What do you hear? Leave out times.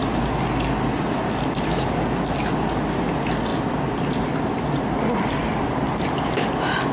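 Wet mouth sounds of someone eating with their fingers.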